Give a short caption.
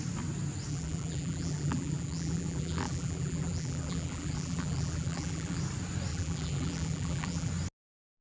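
Outdoor forest ambience: a steady low rumble under a high, steady insect drone.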